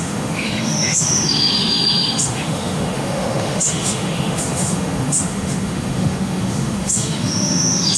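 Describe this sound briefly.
Birdsong ambience laid over the clips as a loop: short sharp chirps and a buzzy, rapidly pulsed trill.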